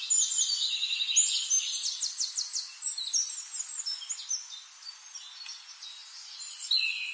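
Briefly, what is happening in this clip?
Songbirds singing.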